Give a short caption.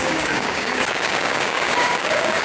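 Steady rain pattering, a dense even crackle of drops.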